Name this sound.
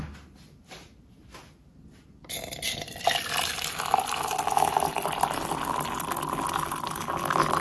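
pouring water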